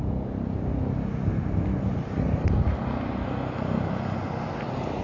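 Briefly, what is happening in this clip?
Bell 429 GlobalRanger helicopter flying over at a distance, a steady low rotor and engine drone.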